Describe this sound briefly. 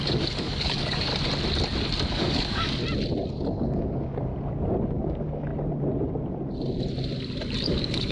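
A dog barking in the background, under the steady rush of wind and water around a small sailing dinghy.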